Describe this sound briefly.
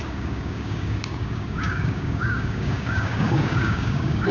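A tiger growling at a lion through a fence in short outbursts.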